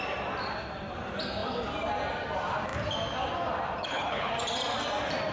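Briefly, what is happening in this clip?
Basketball bouncing on a hardwood gym court during a game, with players' voices calling out, all echoing in a large indoor hall.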